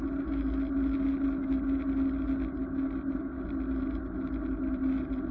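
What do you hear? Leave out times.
Riding noise from a bicycle-mounted camera: a deep wind and road rumble.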